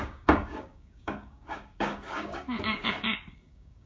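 A baby's hands slapping a wooden closet door: a run of sharp knocks, about two or three a second. They are loud at first, grow weaker, and stop about three and a half seconds in.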